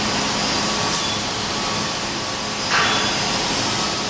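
Steady machine-like rushing noise with a low hum under it, and a brief louder rustle about three seconds in.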